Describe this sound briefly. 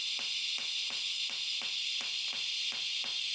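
TIG welding arc from a Unimig Razor 200 AC/DC in pulse mode, fusion-welding stainless steel pipe.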